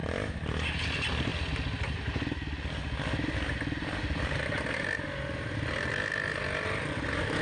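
Trail motorcycle engine running steadily under throttle as the bike is ridden.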